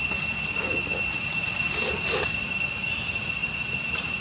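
Steady high-pitched insect chorus, several constant tones held without a break, over a steady low rumble.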